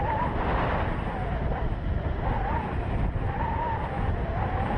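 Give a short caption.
Heavy wind rush on the microphone at riding speed, with a wavering high whine from the Stealth Bomber electric bike's hub motor drifting up and down with speed and briefly dropping out a couple of times.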